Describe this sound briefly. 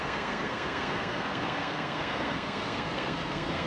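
Lufthansa Cargo McDonnell Douglas MD-11F three-engine jet freighter landing: a steady jet roar.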